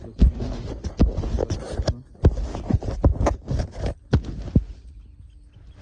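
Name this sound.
footsteps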